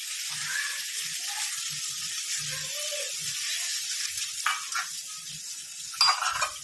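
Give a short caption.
Chopped onions sizzling as they fry in hot mustard oil in a kadai.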